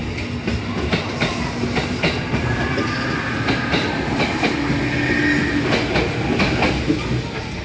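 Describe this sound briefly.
JR Kyushu 811 series electric train pulling out and running past, its wheels clattering over the rail joints, with a motor whine rising slightly in pitch.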